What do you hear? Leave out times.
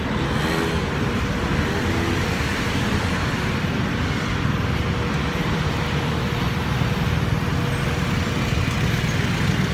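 Street traffic noise: a steady rumble of passing road vehicles.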